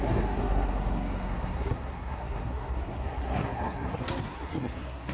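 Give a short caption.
Road maintenance truck's engine running with a steady low rumble.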